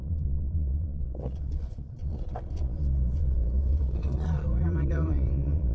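Steady low rumble of road and engine noise inside a moving car's cabin, with a couple of light knocks in the first half.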